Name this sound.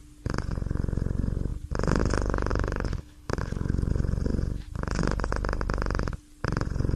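cat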